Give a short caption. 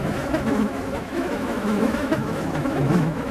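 Bees swarming around their hive in an agitated, angry state: a dense, continuous buzzing of many overlapping wingbeat drones at slightly different pitches, steady throughout.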